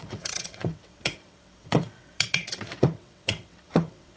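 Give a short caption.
Torque wrench ratchet clicking in repeated short runs as the cylinder head bolts of a Briggs & Stratton flathead engine are tightened down.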